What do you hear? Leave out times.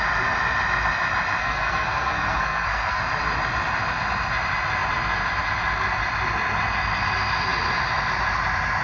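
Model railroad diesel locomotives running past with a coal train: a steady engine-like hum with a constant high whine over it.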